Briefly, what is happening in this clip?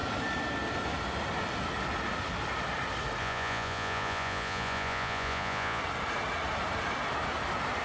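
Freight train of tank wagons hauled by an electric locomotive passing close by: a loud, steady rumble and rattle of wheels on the rails, with a faint ringing whine.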